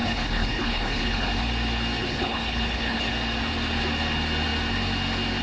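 Induction motor running as a capacitor-excited generator, spun by a primary drive motor at about twice its rated speed: a steady mechanical hum with one constant tone over it.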